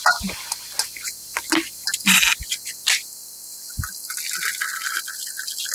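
A few sharp clinks and knocks of a glass teapot and its lid being handled, then hot water pouring from a kettle into the glass teapot as a steady trickle, starting about three and a half seconds in.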